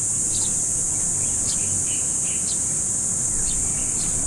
Soundscapes > Urban
250731 084650 PH Calm morning in a Filipino suburb
Calm morning in a Filipino suburb, with cicadas. I made this recording during a calm morning, from the terrace of a house located at Santa Monica Heights, which is a costal residential area near Calapan city (oriental Mindoro, Philippines). One can hear predominant cicadas, the neighbour’s dog barking sometimes, some birds chirping, as well as distant traffic hum, and few human activities. Recorded in July 2025 with a Zoom H6essential (built-in XY microphones). Fade in/out applied in Audacity.